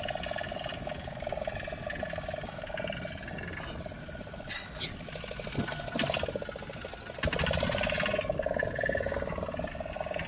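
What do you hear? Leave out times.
A fishing boat's engine running steadily under way, a constant drone, with wind and water rumble underneath.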